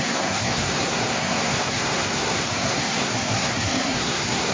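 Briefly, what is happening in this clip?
Waterfall pouring into a plunge pool: a steady rush of falling water.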